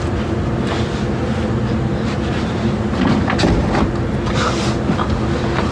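A few soft knocks and rustles of someone moving and handling things. The two loudest knocks come about three and three and a half seconds in.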